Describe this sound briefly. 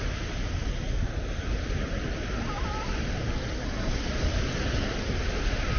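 Steady wash of surf on the beach, with wind rumbling on the microphone.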